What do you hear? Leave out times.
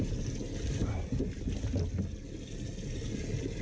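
Water churning and splashing in a bass boat's livewell as a bass is released into it, over a steady low rumble.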